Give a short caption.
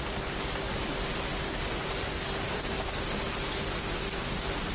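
Steady rain falling, an even hiss with scattered small drop ticks.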